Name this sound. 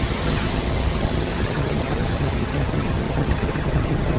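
rocket venting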